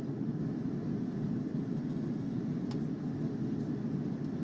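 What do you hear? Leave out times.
Steady low rumble of an airliner cabin in flight, engine and airflow noise heard from a window seat, during the descent before landing.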